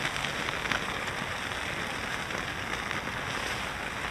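Small campfire of fine dry twigs crackling as it catches, a dense patter of small pops and ticks over a steady hiss.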